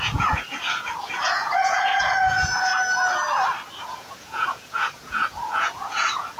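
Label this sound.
rooster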